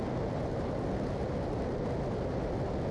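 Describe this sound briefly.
Motorcycle cruising at a steady highway speed: a constant engine drone mixed with heavy wind and road noise at the bike-mounted camera, with no change of throttle.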